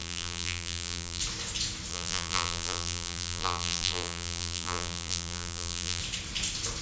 Soundscapes > Urban
Rain Gutter Parking Garage Part 2
A second recording of a flowing rain gutter in a parking garage. Equipment: Pair Clippy Omni Mics Zoom F3 field recorder
parkinggarage, dripping, weather